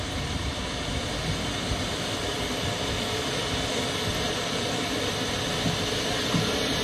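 Siemens Vectron electric locomotive hauling a passenger train away from the platform at low speed: a steady low rumble of the train. Near the end a rising whine from the traction drive joins it as the locomotive accelerates.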